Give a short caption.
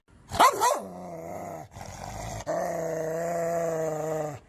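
Rottweiler growling in long, steady snarls, broken by several loud, sharp barks.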